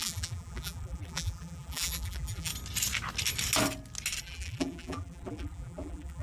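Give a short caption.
Camping gear being handled by hand: metal S-hooks clinking on a hanger bar and folding metal frame parts clicking and knocking.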